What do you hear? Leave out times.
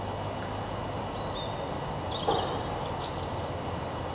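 Woodland ambience.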